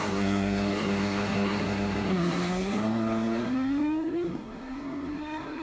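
A Porsche sports car's engine and exhaust revving sharply and holding high revs for about two seconds, then pulling away under hard acceleration, rising in pitch through two quick upshifts.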